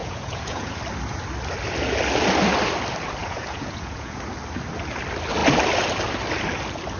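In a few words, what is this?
waves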